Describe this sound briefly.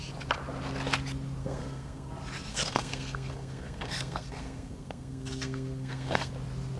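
Paper pages of a spiral-bound sketchbook being turned by hand, several short rustles at irregular intervals, over a steady low hum.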